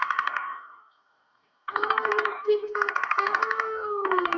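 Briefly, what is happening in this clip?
Great spotted woodpecker drumming on wood.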